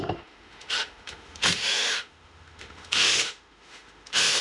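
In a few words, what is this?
tools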